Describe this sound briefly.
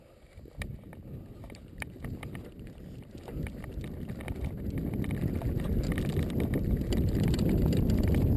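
Mountain bike riding a stony dirt trail, heard on a GoPro's microphone: a low rumble of wind and tyres rolling over rough ground, with scattered clicks and rattles.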